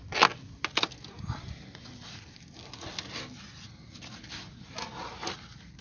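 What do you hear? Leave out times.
Close handling noise: irregular crackling and rustling with scattered sharp clicks.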